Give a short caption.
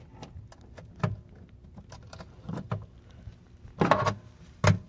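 Small clicks and taps of cable clamps being handled at a 12-volt battery's terminals as a power inverter is hooked up.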